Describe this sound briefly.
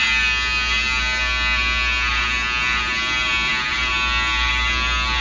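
Electric hair clippers switched on and buzzing steadily as they cut a man's hair.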